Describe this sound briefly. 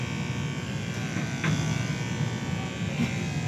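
Electric hair clippers running steadily with a humming tone.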